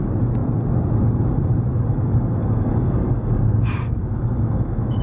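Steady low rumble of a moving vehicle, with one short, higher-pitched sound about four seconds in.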